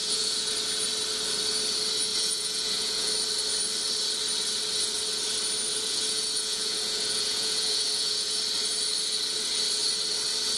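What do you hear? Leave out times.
Steady engine noise with a constant high-pitched whine, unchanging throughout.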